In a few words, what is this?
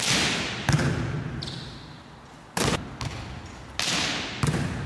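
volleyball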